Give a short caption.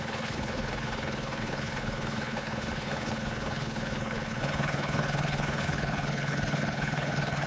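Small engine of a trailer-mounted portable water pump running at a steady speed while pumping floodwater out of an underpass.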